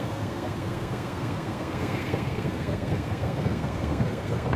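Steady low rumble of an underground metro station's background noise, with no distinct event standing out.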